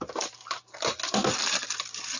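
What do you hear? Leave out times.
Plastic shrink wrap being torn and crinkled off a sealed Bowman Sterling card box, a stubborn wrapper that is hard to get off.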